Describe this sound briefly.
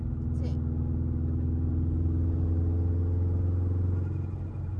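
Subaru WRX's turbocharged flat-four engine heard from inside the cabin while driving.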